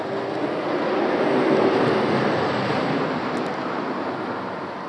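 A road vehicle passing, a steady rumble that swells to a peak about two seconds in and then fades away.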